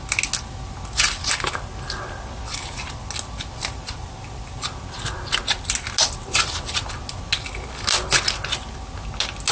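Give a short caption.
Clear slime with glitter and shell confetti being stretched, squeezed and folded by hand, giving irregular sticky clicks, pops and crackles.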